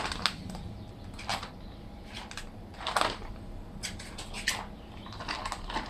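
A hot wet-food ration pouch being shaken by hand to mix its contents, its packaging crinkling in irregular rustles.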